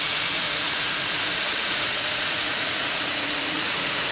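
Two Ryobi 18V One+ impact drivers, the P263 and the P236, hammering together at full speed as they drive long screws into a wooden log round. Their impacts merge into one loud, steady rattle.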